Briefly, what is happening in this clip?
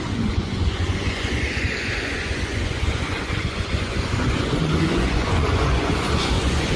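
City traffic, cars and buses passing on a rain-wet street, with wind buffeting the microphone.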